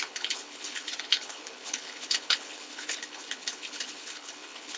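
Note cards being slid and pressed in between a dirt-bike wheel's aluminium rim and its tyre: faint, irregular paper clicks and light scrapes, several a second.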